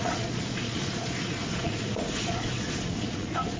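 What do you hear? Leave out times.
Vegetables and chicken sizzling in a hot wok as a wooden spatula stirs and tosses them, with scattered scrapes and knocks of the spatula against the wok. The sizzle slowly dies down.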